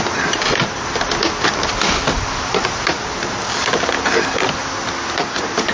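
A dozen or so sharp, irregularly spaced clicks and snaps of vinyl corner trim being worked over the old trim with a siding removal tool, its flange snapping into place a little at a time.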